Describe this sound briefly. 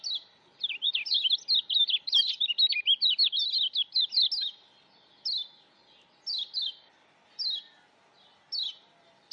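Kecial kuning (Lombok yellow white-eye, a Zosterops) singing.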